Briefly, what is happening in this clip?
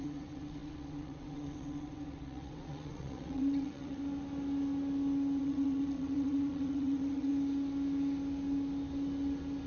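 Heavy diesel construction machinery running, the excavator and the concrete mixer truck at work.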